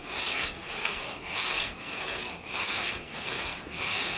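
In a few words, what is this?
hand saw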